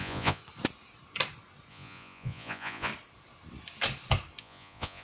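Large plastic toy building blocks clacking against each other as a child's hand rummages through a pile of them: a dozen or so light clicks and knocks at irregular intervals.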